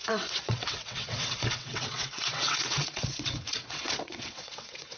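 Plastic wrapping on a pack of patterned craft paper being picked at and pulled open by hand: crinkling and rustling with many sharp little clicks.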